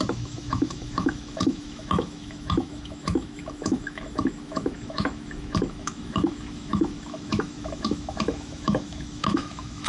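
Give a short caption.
Motor oil glugging out of a 5-litre jug into an engine oil funnel.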